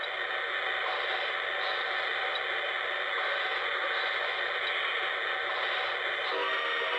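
O-gauge model steam locomotive's onboard sound system, playing a steady hiss from its small speaker while the engine stands still. About six and a half seconds in, a whistle tone joins the hiss.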